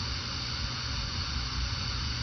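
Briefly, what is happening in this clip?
Steady FM receiver hiss from a software-defined radio tuned to the empty 30.22 MHz paging channel, with no signal present.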